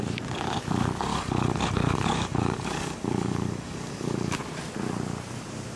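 Domestic cat purring right at the microphone, the rumble swelling and easing about twice a second with its breaths. A single sharp click comes about two-thirds of the way in.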